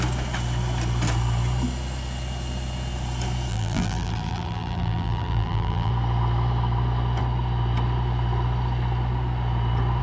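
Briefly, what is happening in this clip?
Diesel engines of a Mahindra 595 DI tractor and a JCB 3DX backhoe loader running steadily at low revs, with a few light knocks.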